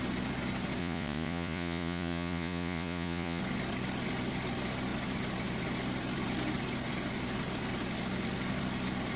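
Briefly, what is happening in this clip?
A steady low machine hum with a few constant low tones, unchanging throughout.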